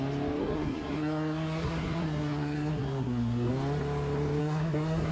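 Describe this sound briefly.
Small modified 4x4 off-roader's engine revving hard under load as it crawls through deep mud. The revs dip and climb again a couple of times.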